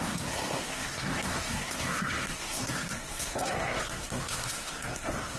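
Mountain gorilla giving short, rough calls over rustling and the sharp snaps and cracks of bamboo stems being pushed through.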